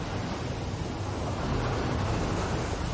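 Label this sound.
ocean wave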